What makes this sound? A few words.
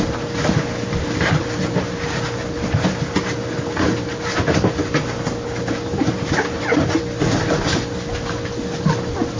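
puppy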